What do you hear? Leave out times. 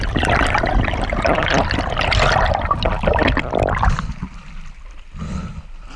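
Seawater gurgling, sloshing and splashing around a camera held just at and under the surface.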